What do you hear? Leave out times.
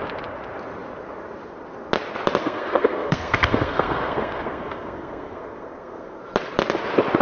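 Aerial firework shells bursting.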